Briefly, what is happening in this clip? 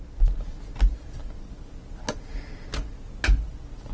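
Trading cards being flipped one by one off a hand-held stack, each card giving a sharp, light click at an uneven pace.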